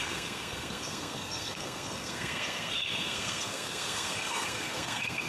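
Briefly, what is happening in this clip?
Many birds chirping and calling in short, repeated notes over a steady low hiss of outdoor ambience.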